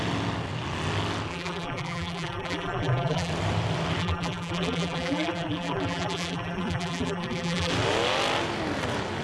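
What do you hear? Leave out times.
Many full-size demolition derby cars' engines running and revving hard at once, pitch rising and falling, with sharp crunches of cars ramming each other.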